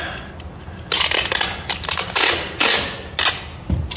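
Clear packing tape being pulled off its roll in a run of short, jerky rips, about seven of them over two and a half seconds.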